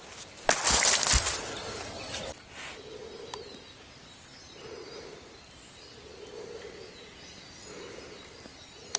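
A single sharp knock about half a second in, followed by a couple of seconds of rustling and handling noise, then quiet woodland background.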